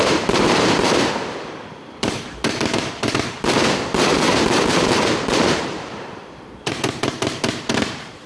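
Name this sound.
fireworks cake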